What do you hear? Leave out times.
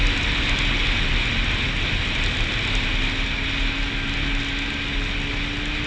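Arctic Cat snowmobile engine running steadily at cruising speed on a trail, under a hiss of wind and track.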